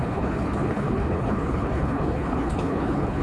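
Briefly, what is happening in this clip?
Steady airliner cabin noise in flight: an even rush with a strong low rumble.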